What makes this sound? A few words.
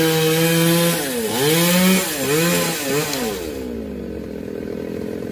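chainsaw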